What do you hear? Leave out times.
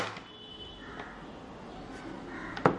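Plastic laptop charging adapter and its power cord handled on a wooden table, giving a few sharp clicks and knocks.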